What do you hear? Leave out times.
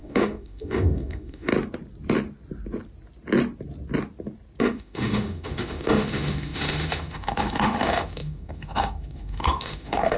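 Close-up chewing and crunching of a mouthful of eating chalk, with crunches coming at an even pace.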